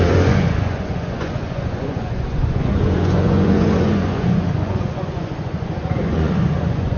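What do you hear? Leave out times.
Busy street traffic.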